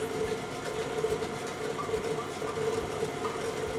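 KitchenAid tilt-head stand mixer running with a steady motor hum while mixing banana batter at low speed.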